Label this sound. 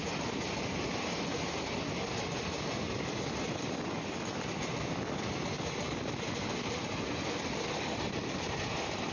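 train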